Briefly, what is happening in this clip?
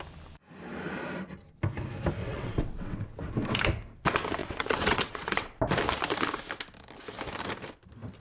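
Plastic and paper food packaging rustling and crinkling as it is handled and sorted, with irregular light clicks and knocks from boxes and containers being picked up and set down.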